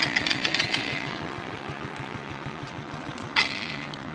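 Suzuki GN125's single-cylinder four-stroke engine idling with the motorcycle standing still, a fast even pulsing. A fast high ticking fades out about a second in, and there is a sharp click near the end.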